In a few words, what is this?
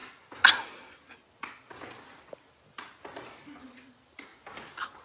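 animal landing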